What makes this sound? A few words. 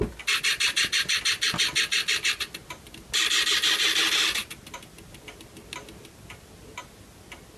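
servo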